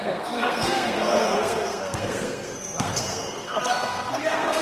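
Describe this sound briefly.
A basketball being dribbled and bounced on a gym floor during play, repeated hard bounces ringing in a large, echoing gym, with players' voices calling out over it.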